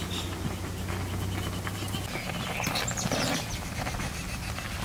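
Metal ladle clinking and scraping against an aluminium cooking pot as chopped leaves are stirred, in scattered irregular knocks.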